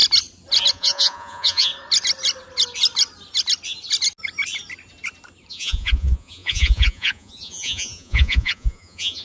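Brown-breasted bulbul fledglings giving rapid runs of short, high begging chirps, mouths gaping for food. A few low thuds sound between about five and a half and eight and a half seconds in.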